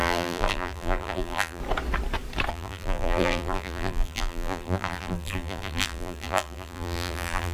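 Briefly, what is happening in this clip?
Close-miked wet chewing and lip smacking of sticky braised pork belly, with many sharp smacks throughout.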